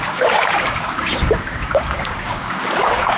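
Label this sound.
lapping water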